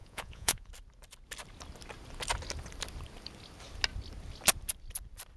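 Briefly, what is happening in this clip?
Roe deer fawn suckling goat milk from a plastic feeding bottle.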